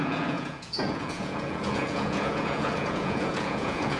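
1897 metal planer running on line-shaft power, its table travelling under the tool head with a steady clattering machine noise, which drops briefly about a second in.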